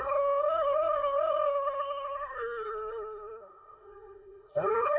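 Wolf howling: a long howl that rises, holds, then drops in pitch a little past halfway and fades, with a second howl starting near the end.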